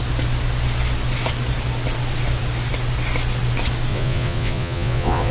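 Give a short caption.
Baseball cards being flipped through by hand: faint, scattered ticks and rustles of card stock sliding over card stock, over a steady low hum.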